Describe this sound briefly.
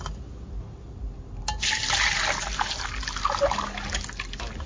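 Fir-bud infusion poured from a stainless saucepan through a wire mesh sieve into a glass bowl, straining out the boiled buds.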